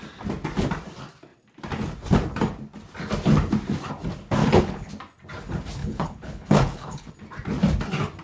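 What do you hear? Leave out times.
French bulldog scratching, chewing and tearing at a cardboard box from inside it: a busy, irregular run of scraping, rustling and ripping cardboard, with the dog's own noises mixed in and a few short pauses.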